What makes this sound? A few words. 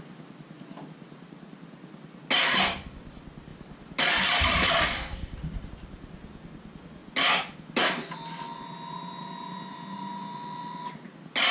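motorcycle engine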